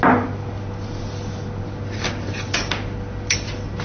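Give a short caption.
A long metal ruler and drafting tools being handled on a paper-covered table: scattered light knocks and clicks.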